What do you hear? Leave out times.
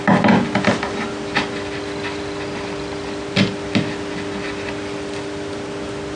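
A few light clicks and taps as thin metal wires are handled against a wooden workbench.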